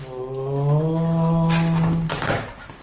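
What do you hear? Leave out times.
A cardboard shipping box being pulled open by hand.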